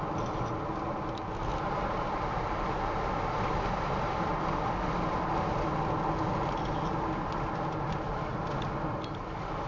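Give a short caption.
Road noise inside a moving car's cabin: engine running and tyres on asphalt, a steady drone.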